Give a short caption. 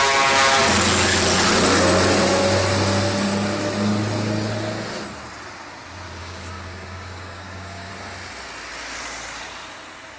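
Scania R500 V8 diesel truck pulling away and approaching, its engine note rising and dropping several times as it works through the gears.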